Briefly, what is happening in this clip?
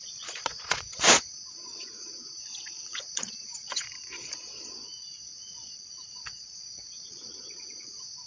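A steady, high insect chorus of crickets or similar insects buzzing continuously.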